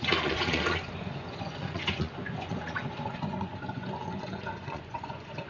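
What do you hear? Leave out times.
Water running from a kitchen tap into a stainless steel sink, splashing as a milkfish is rinsed under it, with repeated scraping and knocking of a cleaver scaling the fish on a cutting board.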